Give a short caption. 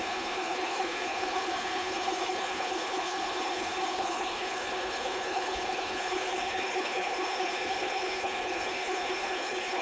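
A machine running steadily: a constant hum with several steady tones over a faint hiss, little changing throughout.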